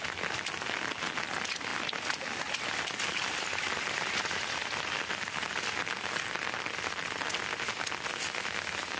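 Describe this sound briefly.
Steady rain falling on a surface: a dense scatter of small sharp ticks over an even hiss, with no let-up.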